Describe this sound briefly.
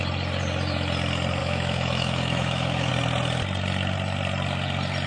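Tractor engine running steadily with a low, even hum.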